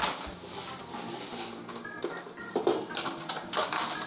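Dry corn muffin mix pouring from a cardboard box into a stainless steel mixing bowl, with the box rustling and tapping as it is emptied.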